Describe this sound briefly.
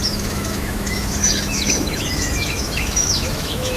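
Several songbirds singing in a near-continuous run of quick, high chirps and trills, over a faint low hum.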